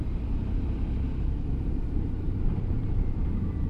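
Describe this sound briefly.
Suzuki V-Strom 650 XT's 645 cc V-twin engine running on board while the motorcycle is ridden.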